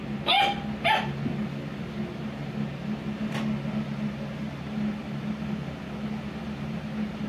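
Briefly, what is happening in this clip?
Rough Collie puppy barking.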